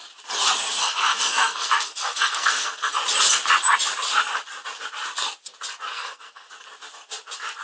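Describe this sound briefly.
Large dog panting close to the microphone in bouts of quick, hissing breaths.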